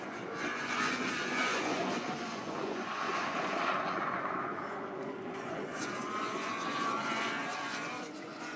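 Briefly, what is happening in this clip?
Racing cars' engines running hard as they lap the circuit, the engine note rising and falling.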